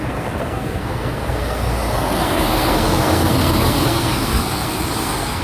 Sound effects > Vehicles
Sound of a bus passing by in Hervanta, Tampere. Recorded with a Samsung phone.